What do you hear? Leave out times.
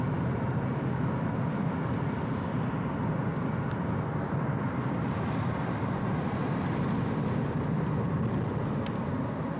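Steady in-cabin road noise of a car driving on a snowy highway: a constant hum of tyres and engine.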